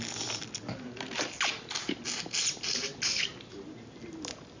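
A person loudly sucking and slurping spicy seafood-boil sauce off food and fingers, a quick run of wet sucks in the middle, one with a falling pitch. After that, quieter crackling as a shrimp shell is peeled by hand.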